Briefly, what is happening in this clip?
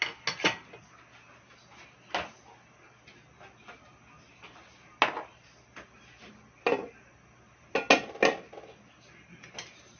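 Occasional clinks and knocks of kitchen utensils and cookware.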